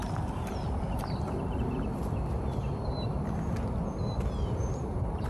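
Outdoor lakeside ambience: a steady low rumble of wind on the microphone, with a few faint, high bird chirps scattered through it.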